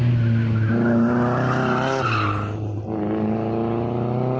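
Race car driven hard through the bends, its engine note climbing as it accelerates. The engine drops off sharply about two seconds in, then climbs again. Tyre squeal hisses under the engine in the first half.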